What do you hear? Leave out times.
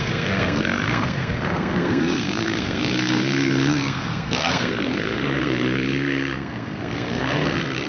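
Several motocross dirt bike engines racing on the track, revving up and dropping back again and again as they shift and throttle, their sounds overlapping.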